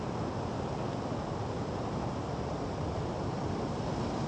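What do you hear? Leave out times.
Steady wind noise rushing over the microphone at road speed, with a vehicle's drone beneath it.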